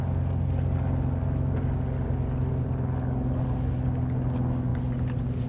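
Steady low engine drone, a motor running at an even speed with no rise or fall, with a few light clicks and knocks near the end.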